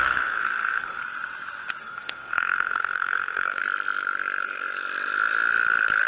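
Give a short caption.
Dirt bike engine heard from on board while riding an ice track, the throttle opening and closing in repeated swells.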